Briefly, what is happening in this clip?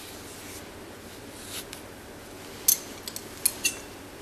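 Scissors snipping yarn.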